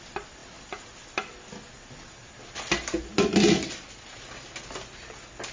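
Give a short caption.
Shredded vegetables tipped from a plate into a wok of simmering sauce.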